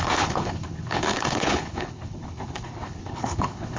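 Clear plastic blister pack and cardboard backing of a Hot Wheels 5-pack crinkling and tearing as it is handled and pulled open, with two louder bursts of crackling in the first second and a half.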